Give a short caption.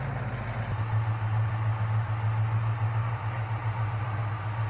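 An M2 Bradley Fighting Vehicle's diesel engine running steadily with a low hum.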